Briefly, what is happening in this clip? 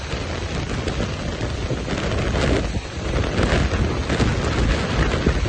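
Strong gusty wind buffeting the microphone, a loud low rumble that swells and eases, with surf breaking behind it.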